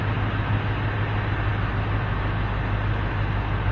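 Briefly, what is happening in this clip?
Boat's outboard motor running steadily underway, a constant low hum with water and wind noise.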